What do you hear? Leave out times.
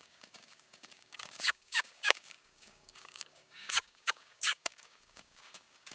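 A Friesian-Saddlebred cross horse moving over arena sand.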